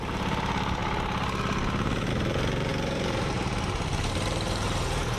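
Go-kart engine running steadily as the kart drives around the track, an even, unbroken engine drone.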